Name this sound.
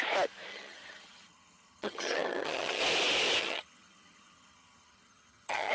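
intercom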